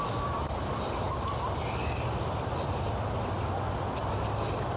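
Outdoor park ambience: a steady low rumble with a few short, faint bird chirps over it.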